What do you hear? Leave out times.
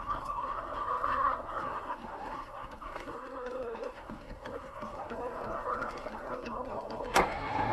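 A flock of Lohmann Brown laying hens clucking, with many overlapping calls throughout.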